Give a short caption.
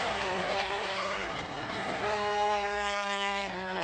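Several Toyota GT86 race cars' flat-four engines passing in a group, their engine notes overlapping, with the pitch rising as they accelerate out of the corner.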